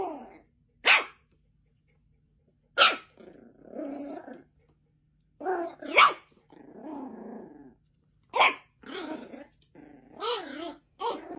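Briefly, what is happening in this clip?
Yorkshire Terrier barking in short, sharp yaps, about fifteen in all, some single and some in quick runs of two or three, with silent gaps between.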